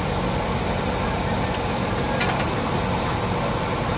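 Steady engine or machinery noise, a low hum under a rushing layer, with two light clicks about two and a half seconds in.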